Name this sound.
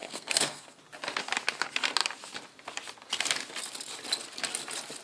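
paper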